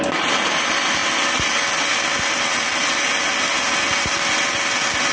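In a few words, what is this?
welding arc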